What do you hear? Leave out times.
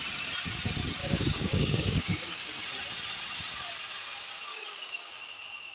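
Golden Bullet AG4 1100 W angle grinder, with no disc fitted, switched on and running free at full speed with a steady high whine. It sags slightly.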